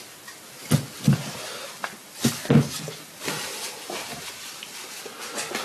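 Handling noises on a workbench: several light knocks and clunks of metal gearbox parts being set down, the loudest a little after two and a half seconds in, followed by fainter handling sounds.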